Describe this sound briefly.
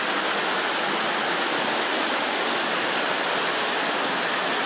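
A rocky river rushing steadily over rapids.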